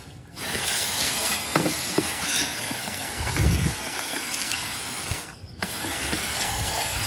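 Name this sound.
vacuum cleaner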